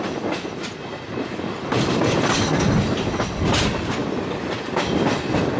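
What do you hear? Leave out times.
Wheels of a regional passenger train clattering over rail joints and switches, a run of irregular knocks over a steady rumble, heard from an open carriage window.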